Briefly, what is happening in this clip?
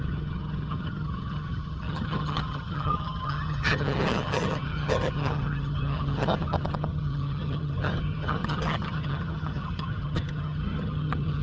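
A vehicle engine idling with a steady low rumble, with indistinct voices and scattered clicks and knocks over it.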